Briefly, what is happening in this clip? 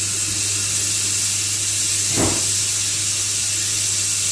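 Steady hiss of steam from a Rocket Giotto espresso machine's boiler as it builds to about 1 bar, over a low steady hum.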